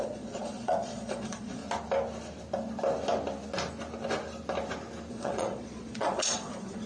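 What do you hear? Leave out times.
Screwdriver clicks, scraping and hollow plastic knocks as a wall-mounted plastic mirror cabinet is unscrewed and handled.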